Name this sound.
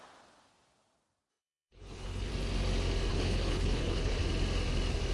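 motorcycle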